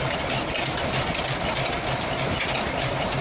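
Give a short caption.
Vintage stationary engines running with a steady mechanical chatter and sharp clicks from the valve gear.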